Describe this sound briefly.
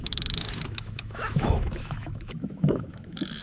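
Water sloshing and slapping against a jet ski's hull, with irregular knocks and short hissy stretches, while the rider is towed by a hooked bluefin tuna.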